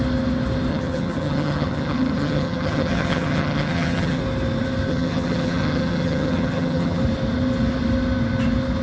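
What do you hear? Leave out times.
Freight train cars rolling past at a grade crossing: a steady rumble of wheels on rail, with a steady tone running beneath.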